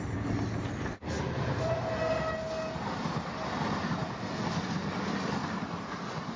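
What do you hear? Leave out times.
A Pakistan Railways diesel locomotive passing close by with its engine running steadily.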